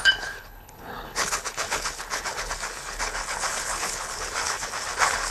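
Dry muesli trickling from a bag over a hand into a plastic bowl: a faint, even patter of many small grains and flakes, starting about a second in after a short click.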